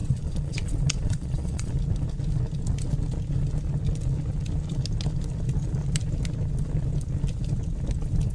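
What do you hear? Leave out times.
Wood fire burning in a boiler firebox: a steady low rumble with scattered sharp crackles and pops.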